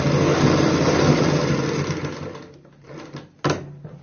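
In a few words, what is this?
sewing machine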